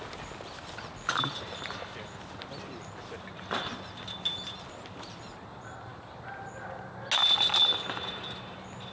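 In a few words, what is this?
disc golf basket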